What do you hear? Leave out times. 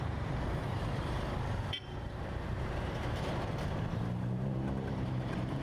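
Motorcycle engine running under way, with a steady rush of road and wind noise.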